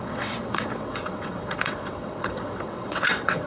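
A child chewing pizza close to the microphone: faint mouth sounds broken by three short, sharp clicks, the loudest a little before the end.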